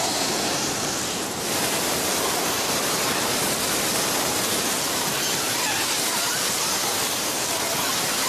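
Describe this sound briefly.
Beach ambience.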